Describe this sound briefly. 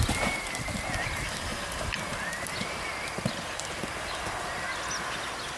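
Hooves of a German Sport Horse gelding cantering on a sand arena.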